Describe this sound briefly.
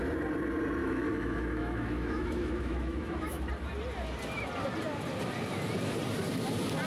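Wooden roller coaster train running along its track.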